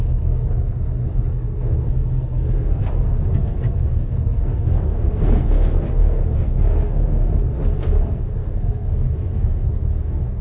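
Vehicle driving slowly on a gravel road, heard inside the cab: a steady low rumble from the engine and tyres, with a few faint rattles or clicks along the way.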